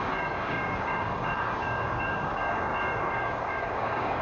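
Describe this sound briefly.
Pacific National G-class diesel-electric locomotives hauling a container freight train, running steadily as they approach.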